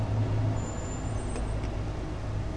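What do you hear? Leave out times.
A road vehicle passing close by.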